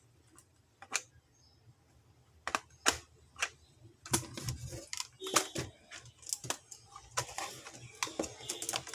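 Sparse plastic clicks and knocks from handling an HP Compaq Presario V6000 laptop. From about four and a half seconds in they grow into a dense run of clicking and rattling as fingers press on the keyboard and work it loose from the case.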